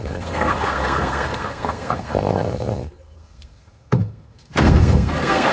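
Loud snoring by a sleeping man: a long snore of about three seconds, a short one about three and a half seconds in, then another long snore near the end.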